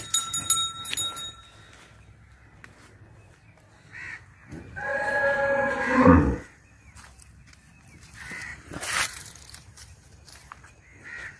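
A Friesian cross cow mooing once in the middle, a single call of about two seconds that drops in pitch at the end.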